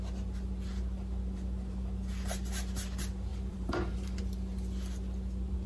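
Rubber eraser rubbing on sketch paper in faint scratchy strokes, then a single light knock about three and a half seconds in, over a faint steady hum.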